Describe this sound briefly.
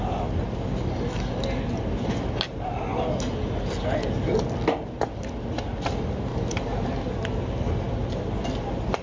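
Restaurant dining-room sound: indistinct diners' voices and occasional clinks of cutlery on plates over a steady low rumble.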